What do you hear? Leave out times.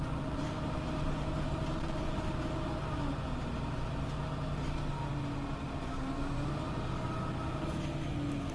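Engine of a Mercedes-Benz Citaro G C2 articulated city bus running while the bus stands at a stop.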